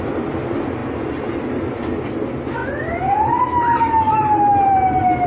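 Steady rumble of a moving amusement-park train ride. About three seconds in, a siren-like tone rises quickly, then falls slowly and keeps sounding.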